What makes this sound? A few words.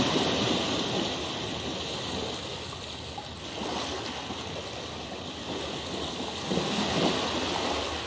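water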